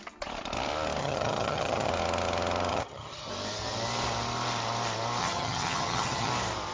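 A gas string trimmer's engine starts up less than half a second in and runs steadily. Its pitch wavers as the line cuts grass along a concrete edge, and there is a sudden change in the sound about two and a half seconds in.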